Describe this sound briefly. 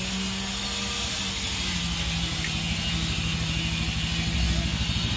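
A steady low whirring hum that sinks slightly in pitch.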